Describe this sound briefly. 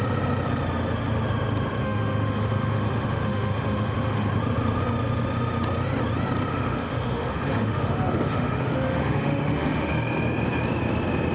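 Motorcycle engine running at low road speed.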